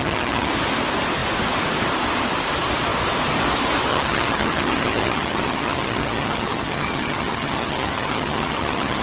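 Ocean surf breaking and washing onto a beach: a steady, unbroken rushing noise.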